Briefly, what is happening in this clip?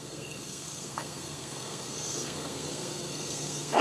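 Low background noise.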